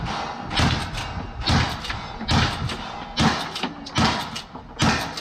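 Rifle fired seven times in a steady string, one shot a little under every second, each sharp crack followed by a short tail.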